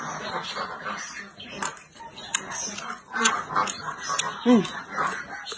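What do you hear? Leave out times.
Domestic ducks quacking on and off, with crisp chewing clicks close to the microphone.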